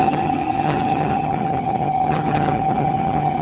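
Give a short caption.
MEMU electric train running at speed: a steady rush and rumble of the moving train.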